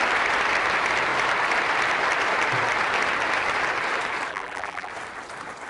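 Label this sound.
crowd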